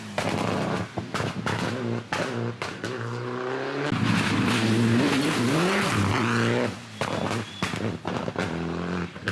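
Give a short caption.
Citroën DS3 rally cars racing past on a wet tarmac stage, one after another: engines revving hard, the pitch climbing and falling through gear changes and braking, with scattered sharp pops and the hiss of tyres on the wet road.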